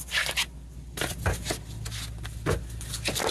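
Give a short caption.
Tarot and oracle cards being handled on a wooden table.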